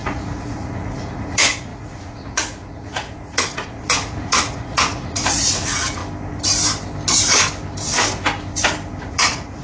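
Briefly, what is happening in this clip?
Spatula scraping and clanking against a stainless steel kadai as thick, cooked upma is stirred and broken up, in irregular strokes, over a steady low hum.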